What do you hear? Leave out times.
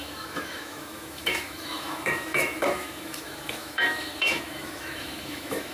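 A wooden spatula stirring chicken pieces in a stone-coated wok, knocking sharply and irregularly against the pan, over a quiet sizzle from the pan.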